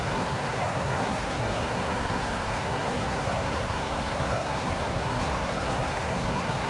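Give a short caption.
Mantokha waterfall falling down a rock face: a steady, unbroken rush of water and spray, mostly high hiss with little low rumble.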